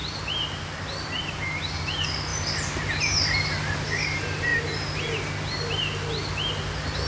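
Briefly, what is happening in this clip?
Several small birds chirping in quick, repeated short notes, over a steady low hum.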